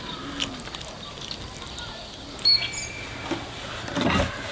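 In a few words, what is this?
bread crust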